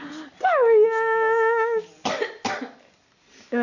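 A person's voice holding one long, steady sung note for over a second, then two short coughs.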